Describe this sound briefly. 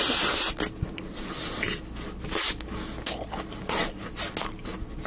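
Close-miked chewing of a giant macaron, soft wet mouth clicks throughout, with louder crunching bites now and then.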